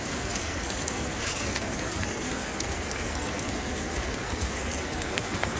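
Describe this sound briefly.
Steady rain falling: an even hiss with scattered drop ticks.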